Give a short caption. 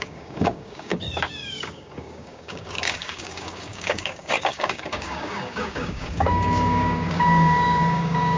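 Clicks and knocks of the pickup's door and keys.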